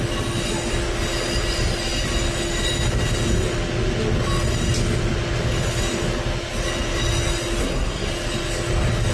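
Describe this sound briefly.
Diesel railcar running along the track: the engine drones loudly under power.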